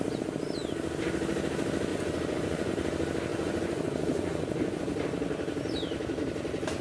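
Kubota single-cylinder diesel engine of a small farm tractor pulling a loaded trailer, running steadily with a rapid, even chugging beat.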